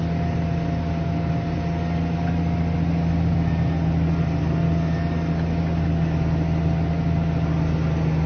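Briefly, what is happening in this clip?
Farm tractor's engine running with a steady drone, heard from inside the cab, while its front-end loader pushes snow along the road.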